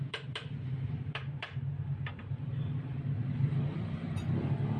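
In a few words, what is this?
metal parts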